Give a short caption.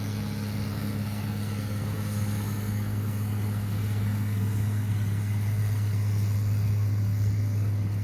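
Farmall 1066 tractor's six-cylinder turbo-diesel engine running steadily as it pulls a rotary mower, a constant low drone.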